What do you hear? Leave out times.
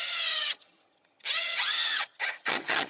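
Ridgid 18V cordless drill driving GRK cabinet screws into a wooden form strip: two runs of the motor.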